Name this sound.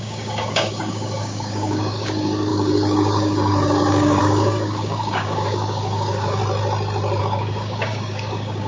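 backhoe loader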